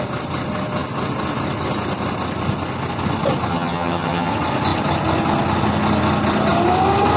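Diesel engines of a Hitachi ZX350-5G hydraulic excavator and an XCMG mining dump truck running steadily and growing louder as the excavator works. There is a single sharp knock about three seconds in, and a rising whine near the end.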